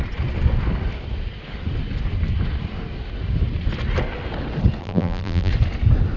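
Wind buffeting the microphone over the rumble of a Specialized Turbo Levo e-mountain bike rolling down a rough trail, with scattered sharp knocks and rattles from the bike.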